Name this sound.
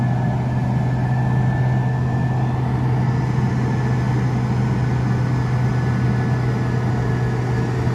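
cotton picker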